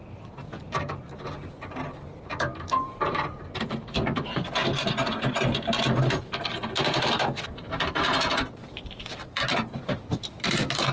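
Metal bandsaw parts being handled: clicks and small knocks as the lower guide blocks are set, then scraping and clattering as the metal table is lifted back onto the saw, with another short burst of clatter near the end.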